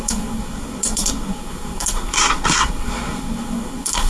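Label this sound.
keyboard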